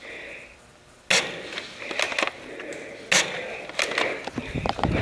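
Sharp clicks and snaps of spring-powered airsoft guns in play, about six of them over three seconds. The loudest comes about a second in, right after a brief dropout, and another past three seconds.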